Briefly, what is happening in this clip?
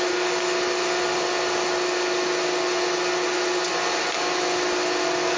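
Air-pump compressor running with a steady hum while a low trailer tire is inflated through an air hose.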